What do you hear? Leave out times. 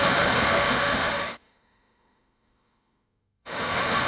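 Metal lathe running as it turns a brass rod.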